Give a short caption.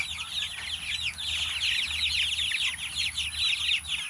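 Young chickens peeping.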